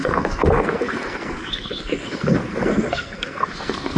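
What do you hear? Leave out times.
Kayak paddle strokes in calm water: the blades dipping, pulling and dripping.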